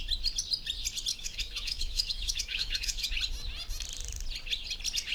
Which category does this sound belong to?
Sound effects > Animals